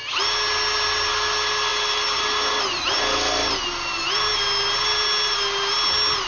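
Cordless drill with a cobalt bit boring a pilot hole through a stainless steel wall panel: a steady high motor whine that starts about half a second in and sags briefly in pitch several times as the bit loads up, winding down near the end.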